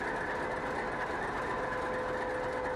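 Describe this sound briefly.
Kolomna 5D49 V16 turbocharged diesel engine of a DR class 232 'Ludmilla' locomotive, running hard at high revs, heard close up in the engine room.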